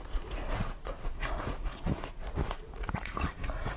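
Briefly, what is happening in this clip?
Close-miked biting and chewing of pieces of pale green melon, a dense run of wet, crisp crunches and mouth clicks without pause.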